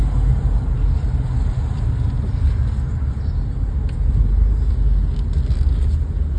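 Steady low rumble of a car heard from inside its cabin, engine and road noise while it moves slowly.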